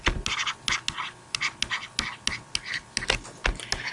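Stylus tapping and scratching across a tablet screen as words are handwritten: a quick, irregular run of faint clicks and short strokes.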